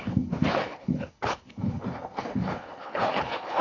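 Rustling and scraping of foam packing inserts and a cloth laptop sleeve being handled as a laptop is lifted out of its box, in irregular short bursts with a couple of brief knocks.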